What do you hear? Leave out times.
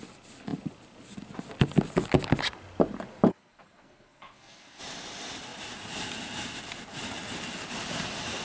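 Plastic toy pet figurines tapped and knocked on a floor as a hand makes them walk, giving irregular clicks and handling rustle.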